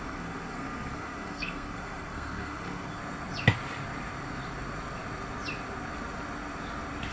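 A metal spoon scraping yogurt out of a plastic tub and tapping on a ceramic bowl, faintly, about every two seconds. The sharpest click comes about three and a half seconds in.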